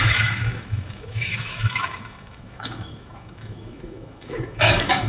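Semolina dosa batter sizzling on a hot pan as it is spread, the hiss dying away in the first second. Then faint scattered ticks, and two sharp clicks near the end.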